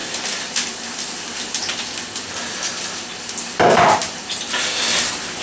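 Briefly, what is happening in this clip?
Cold batter sizzling and crackling faintly in a roasting tin of very hot lard.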